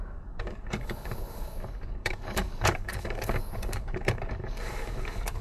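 Plastic shell halves of a Nerf SlingFire blaster being fitted together and pressed closed by hand: a string of irregular light plastic clicks and taps.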